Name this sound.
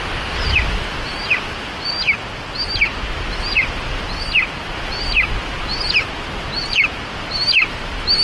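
eaglet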